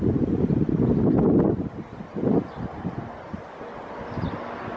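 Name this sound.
wind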